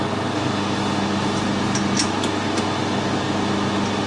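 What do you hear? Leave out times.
Steady low mechanical hum.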